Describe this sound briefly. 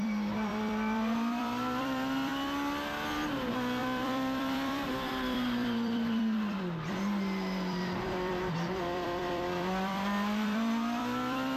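BMW 320i Group 5 race car's engine at full throttle, heard from inside the cockpit.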